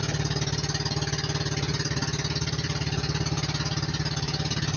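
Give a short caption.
Outrigger bangka boat's engine running steadily at cruising speed, a loud rattling drone.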